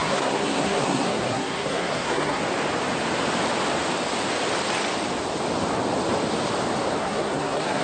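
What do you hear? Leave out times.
Small ocean waves breaking and washing up a sandy beach.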